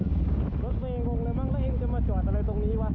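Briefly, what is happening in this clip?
Kawasaki Ninja 400 parallel-twin engine running while the bike rides through traffic, its pitch stepping up and down repeatedly as the rider accelerates and shifts gears.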